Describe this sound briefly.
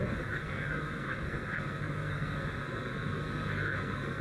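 Steady low hum of idling diesel fire apparatus engines, continuous and even in level.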